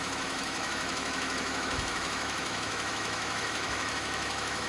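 Jeep Wrangler's 3.6-litre Pentastar V6 idling steadily just after starting, with a tick from the top of the engine. This tick is common on these 3.6-litre engines, and the owner puts it down to the lifters and rocker arms.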